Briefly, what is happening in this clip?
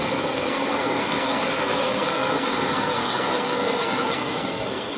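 Large Claas tractor's diesel engine running as the tractor drives slowly along: a steady, dense mechanical noise that gets gradually quieter.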